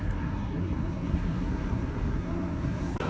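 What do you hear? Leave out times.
Steady low road and engine rumble inside a moving vehicle.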